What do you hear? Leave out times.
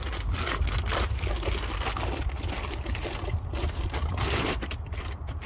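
Plastic packaging bag crinkling and rustling as a new anti-roll bar drop link is unwrapped.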